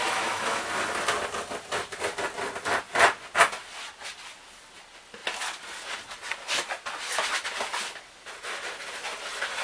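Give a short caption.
Sheet linoleum being pulled and torn up from the floor by hand.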